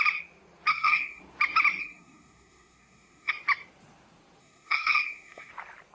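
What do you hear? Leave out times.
Common moorhen calling.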